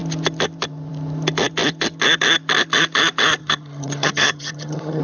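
Cordless impact driver pulsed in short trigger taps, about three to four bursts a second, driving a self-tapping bolt down to cut threads into an unthreaded bolt hole in a new mower-deck spindle housing.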